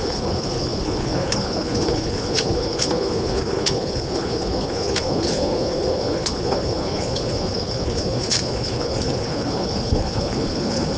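Crickets trilling steadily at a high pitch, with scattered sharp clicks from a knife cutting and peeling a torch ginger stem. A low steady rumble runs underneath.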